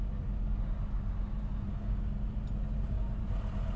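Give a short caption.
A vehicle engine running with a steady low rumble and hum.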